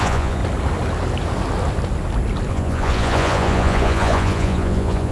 Yu’ao, Wanli Dist., New Taipei City - Sound of the waves
Small beach, Sound of the waves, Rode NT4+Zoom H4n
New Taipei City, Taiwan, 25 June 2012